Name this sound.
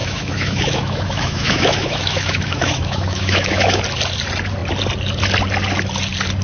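kayak paddling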